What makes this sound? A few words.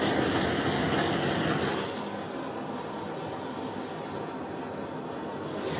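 blowtorch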